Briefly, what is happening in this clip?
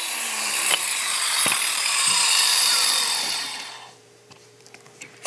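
Porter-Cable biscuit joiner motor running at full speed.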